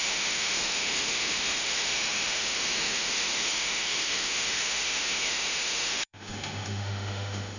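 Angle grinder cutting through a steel bracket on a tractor, a steady loud grinding hiss. About five and a half seconds in it cuts off abruptly and is replaced by arc welding: electric crackle over a steady low hum.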